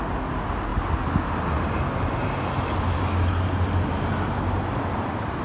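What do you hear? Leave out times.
Steady street traffic, cars driving past.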